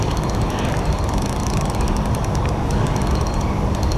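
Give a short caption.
Fishing reel clicking in short runs of rapid ticks, several times over, as a hooked hybrid striped bass is played and reeled in, over a steady low rumble.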